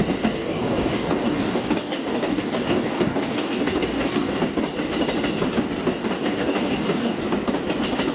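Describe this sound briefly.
A three-car JR West 271 series electric multiple unit pulling away.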